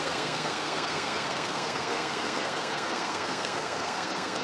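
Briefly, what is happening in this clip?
Steady rain falling, an even unbroken hiss with no drops or patters standing out.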